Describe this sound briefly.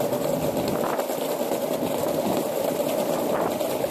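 Skateboard wheels rolling steadily over a wooden plank boardwalk, a continuous rolling noise.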